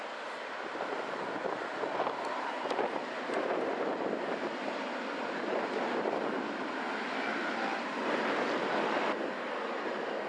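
Jet engines of a Boeing 777-300ER, its GE90s, running at low taxi thrust as the airliner rolls along the ground: a steady rushing hum. The level drops abruptly about nine seconds in.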